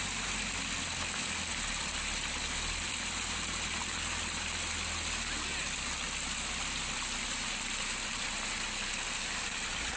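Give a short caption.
Steady hiss of heavy rain, with a vehicle engine idling low underneath.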